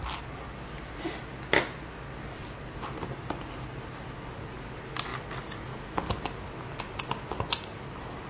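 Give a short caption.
Plastic LEGO bricks clicking and snapping as they are pressed together and picked through: sharp clicks at irregular intervals, some louder than others, over a low steady hum.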